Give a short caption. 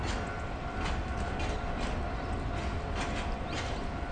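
Freight train of red hopper wagons rolling past at low speed: a steady heavy rumble, wheels clicking over rail joints, and a steady high whine over it.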